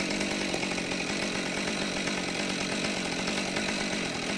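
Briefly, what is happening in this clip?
Gas chainsaw idling steadily.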